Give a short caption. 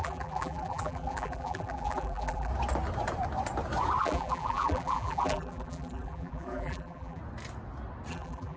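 Speed jump rope turning fast, its cable whirring and slapping the rubber mat in a quick, even rhythm with light foot landings.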